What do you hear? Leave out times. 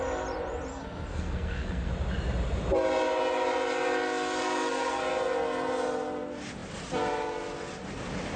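Freight locomotive horn on the lead GE ES44DC sounding several blasts over the engine's low rumble as it approaches.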